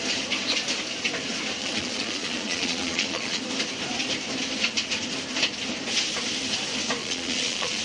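A motor-driven machine running steadily with a low hum and continuous rattling clatter, with sharp knocks and clicks scattered through it.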